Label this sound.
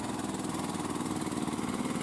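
auto rickshaw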